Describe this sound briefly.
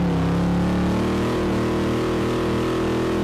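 First-generation Chevrolet Corvette's V8 held at high revs in a burnout, with the rear tires spinning.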